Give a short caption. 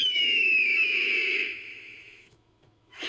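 Made-up Pterodactylus creature calls built from vulture sounds.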